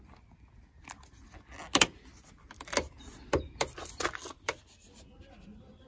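Hands working a cable behind a car's rubber door seal and plastic dashboard side trim: a run of sharp clicks, taps and rustles, most of them between about one and a half and four and a half seconds in.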